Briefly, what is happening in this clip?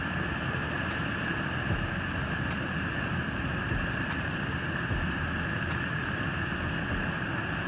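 Radial piston engines of a World War II B-24 Liberator and B-17 bomber running steadily on the ground, a loud, even drone.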